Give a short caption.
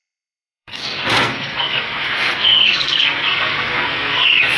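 Caged budgerigars chirping and chattering.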